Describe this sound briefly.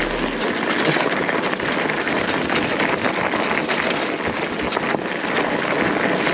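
WaltX Dune 1 fat-tyre bicycle rolling over a gravel dirt track: a steady crunch of the wide tyres on loose stones, with many small clicks and knocks, and wind on the microphone.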